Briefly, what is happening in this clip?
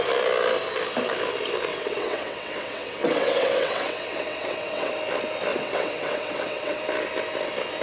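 Electric hand mixer running steadily, its beaters whirring and scraping through thick mascarpone and egg-yolk cream in the bowl. There are a couple of sharp knocks.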